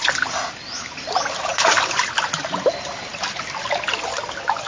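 Shallow creek water splashing and trickling lightly as hands grope under the surface, with irregular small splashes and drips and one sharper splash about two seconds in.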